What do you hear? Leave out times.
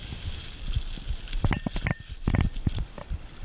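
Mountain bike rolling over a rough dirt trail: wind buffeting on the handlebar-mounted camera and a run of low bumps and rattles from the bike and mount.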